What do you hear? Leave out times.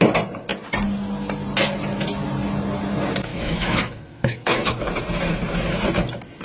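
Metal spatulas on the frozen steel pan of a rolled ice cream maker: sharp taps and clicks of the blades chopping the watermelon ice cream mix, with stretches of rasping scraping as it is spread and scraped across the cold metal.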